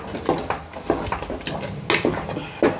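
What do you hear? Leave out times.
Wooden spatula stirring and scraping a thick, bubbling coconut-and-sugar halwa mixture in a metal pot, with irregular clicks and knocks against the pot.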